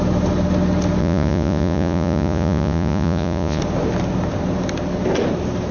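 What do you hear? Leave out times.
Aston Martin One-77's 7.3-litre V12 idling steadily.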